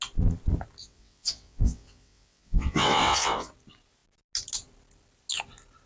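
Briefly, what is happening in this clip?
Close-up mouth sounds of eating a Cajun butter-sauced tiger prawn.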